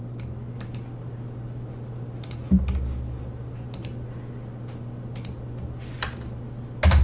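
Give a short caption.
Sparse typing on a computer keyboard: scattered light key clicks and about six heavier keystrokes with a low thump, at irregular intervals, over a steady low hum.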